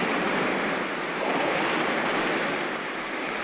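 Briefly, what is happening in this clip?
Sea surf washing in.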